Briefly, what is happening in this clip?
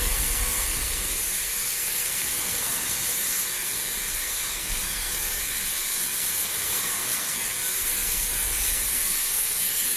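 Angle grinder with a flap disc sanding rust off a steel radio case down to bare metal.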